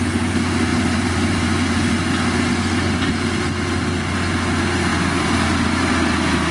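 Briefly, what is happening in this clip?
Diesel engine of a LiuGong motor grader running steadily under load with a deep drone.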